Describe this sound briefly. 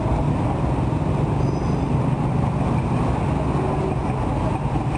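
Steady city street traffic noise: engines running and vehicles passing.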